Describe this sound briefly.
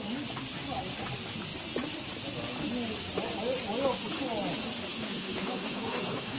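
Steady, high-pitched chorus of insects singing in the surrounding woods.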